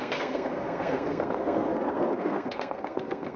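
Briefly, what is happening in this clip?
Skateboard wheels rolling over a city sidewalk: a loud, steady rumble crowded with rapid little clicks from the pavement.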